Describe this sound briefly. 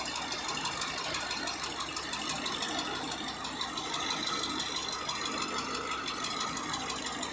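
Mobile crane engine running steadily while it holds the steel gantry beam, under indistinct voices of workers. One sharp knock late on.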